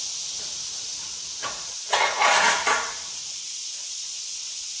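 Tool working a fuel-tank mounting bolt on a Harley-Davidson Sportster: a click, then a short burst of metallic rattling lasting about a second, roughly two seconds in.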